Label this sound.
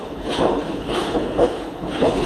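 train wheels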